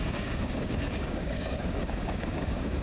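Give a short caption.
Freight train's covered hopper cars rolling past, a steady rumble and clatter of steel wheels on the rails.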